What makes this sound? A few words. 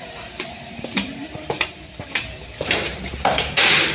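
cat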